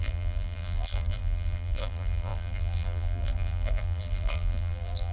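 Small clicks and scratches of a precision screwdriver working the tiny screws on an iPhone 7 Plus's front camera and ear speaker bracket, with two sharper ticks about a second and a half and nearly four and a half seconds in, over a steady low hum.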